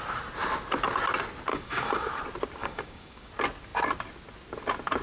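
Scattered light plastic clicks and rattles, some a fraction of a second apart: wiring-harness connectors being unclipped by hand from the underside of a removed centre-console trim panel of a 2018 Mazda CX-5.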